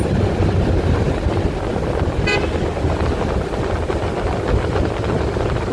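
Steady low rumble of road traffic, with one short car horn toot about two and a half seconds in.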